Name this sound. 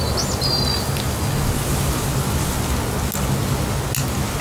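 bird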